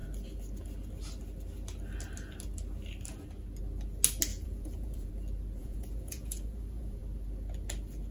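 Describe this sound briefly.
Small clicks and scrapes of a screwdriver turning the screws of a plastic strip connector to clamp wires.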